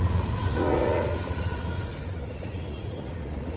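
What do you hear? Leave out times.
Norfolk Southern intermodal train passing.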